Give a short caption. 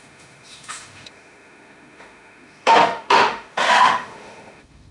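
A few sharp clinks against a plastic blender jar.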